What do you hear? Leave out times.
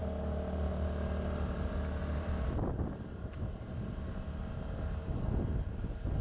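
An engine idling steadily with a low, even hum.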